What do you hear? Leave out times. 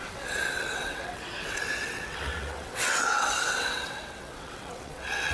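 A person's heavy breathing.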